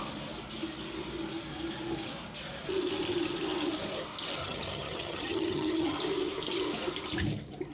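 Bathroom tap running into a basin while water is splashed onto the face from cupped hands, with several louder splashes. The water stops suddenly a little over 7 seconds in as the tap is shut off.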